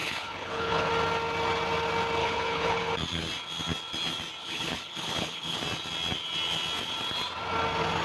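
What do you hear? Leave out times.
Table saw blade cutting through PVC pipe, a rough rasping sound, in three passes, with the blade spinning free with a steady whine between them.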